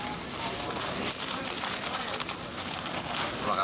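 Indistinct chatter of a group of people, with rustling of a cloth sack being handled.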